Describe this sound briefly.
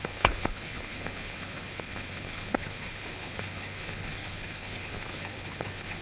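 Steady hiss with a low hum and a handful of scattered, irregular clicks and pops: the surface noise of an old optical film soundtrack.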